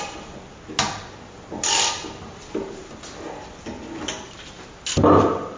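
Socket ratchet and extension turning the bolts that hold a rusty Porsche 911 front brake disc to its hub, giving a string of separate metal clicks and clinks with a short scrape about one and a half seconds in. About four and a half seconds in comes a loud metal clunk, the loudest sound, as the disc comes off the hub.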